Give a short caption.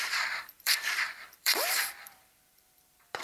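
Five rifle shots fired at an uneven pace, the last after a longer pause, each trailing off in a short echo. A faint thin tone lingers after the fourth shot, slowly falling in pitch.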